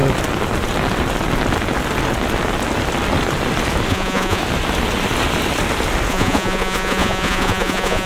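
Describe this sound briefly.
Heavy downpour falling on paved streets and pavements: a steady, dense hiss of rain.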